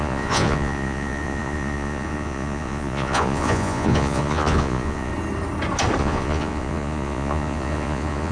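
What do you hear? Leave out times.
Tractor engine running steadily under load, heard from inside the cab.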